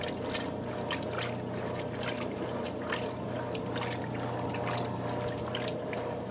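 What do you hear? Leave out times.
Top-loading washing machine agitating a load of laundry in water: steady sloshing and splashing over a constant motor hum.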